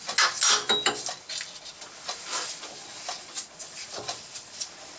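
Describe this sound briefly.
Irregular metallic clicks and clinks as the change-gear train of a Boxford lathe is adjusted by hand: the quadrant is brought up to mesh the gears and locked in place.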